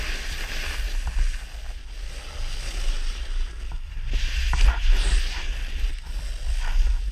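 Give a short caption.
Snowboard carving and sliding through fresh snow.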